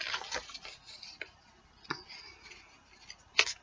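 Glossy paper brochure pages being handled and turned: a paper rustle at the start, then a few separate sharp paper snaps and taps, the loudest near the end.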